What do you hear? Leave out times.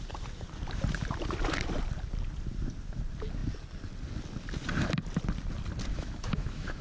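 Wind buffeting a camera microphone mounted on a float tube, a steady low rumble, with water movement around the tube and scattered knocks and rustles of handling.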